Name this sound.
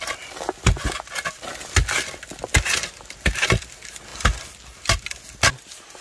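digging pole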